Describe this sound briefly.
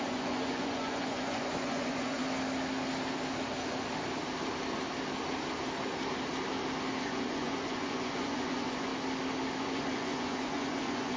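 Diesel passenger train at a station: a steady engine hum with one constant drone note under an even rumbling noise, with a few faint short high chirps.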